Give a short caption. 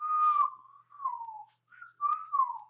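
A person whistling a short tune.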